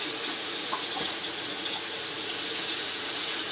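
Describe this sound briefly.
Marinated prawns sizzling and bubbling in hot oil in a frying pan.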